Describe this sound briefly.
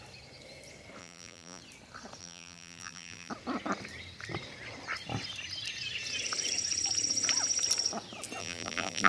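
Khaki Campbell ducks quacking softly and intermittently.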